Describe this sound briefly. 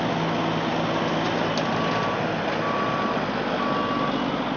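Heavy diesel trucks and a bulldozer running while moving dirt for a levee.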